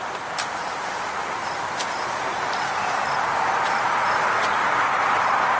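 Outdoor ambience: a steady rushing hiss that swells gradually louder, with a few faint high chirps and soft clicks over it.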